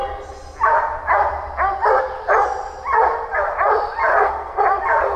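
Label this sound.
dog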